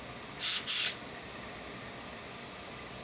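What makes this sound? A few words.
steam iron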